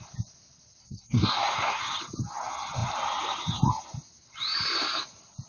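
WLtoys L202 and A959 electric RC cars driving over loose dirt: three bursts of hissing rush from spinning, skidding tyres, with scattered low thumps. The last burst is the brightest and ends a second before the end.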